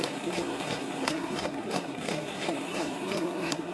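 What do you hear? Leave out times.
Metal lathe turning a 16-inch block of wood: a steady motor hum under the tool bit scraping and chipping at the spinning wood, with a fast, even knock from the interrupted cut.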